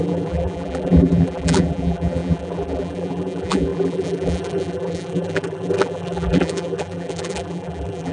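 A steady low mechanical hum, with several sharp clicks and knocks, the loudest about three and a half seconds in.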